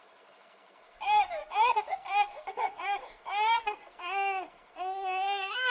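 A small child's voice, high and loud: about half a second in come short rising-and-falling squealing syllables, giving way to a long drawn-out wail near the end. A faint steady hum lies under the opening second.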